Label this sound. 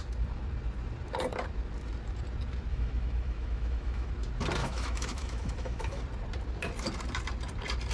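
cordless drill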